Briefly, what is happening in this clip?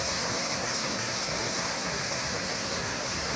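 Waterfall rushing: a river pouring in a steady, unbroken wash of water noise.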